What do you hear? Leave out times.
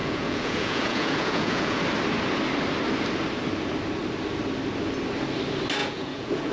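Steady hiss of café background noise.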